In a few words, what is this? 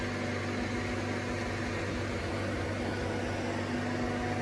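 engine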